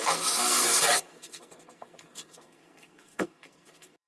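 Power drill boring into the wooden drawer side for about a second, then stopping. Light clicks and one sharp knock follow, the knock about three and a half seconds in.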